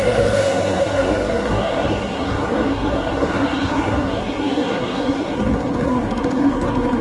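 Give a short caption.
Echo PB-580T backpack leaf blower's two-stroke engine and fan running, with a rush of air. It runs steadily, eases back.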